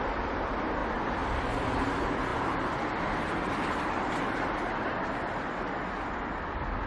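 City street traffic noise: cars driving past on the road, a steady wash of road noise with no single event standing out.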